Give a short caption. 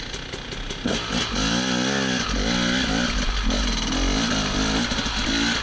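Enduro dirt bike engine revving up and down in repeated short bursts as it is ridden over a rough forest trail, picked up close on a helmet camera, with knocks and rattles from the bike over the uneven ground.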